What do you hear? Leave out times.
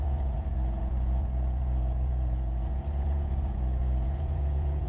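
Off-road vehicle's engine running under load while plowing through deep snow, its pitch rising and falling as the throttle changes, heard close at the side of the vehicle.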